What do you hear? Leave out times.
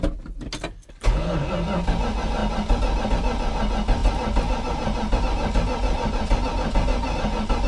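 A few clicks.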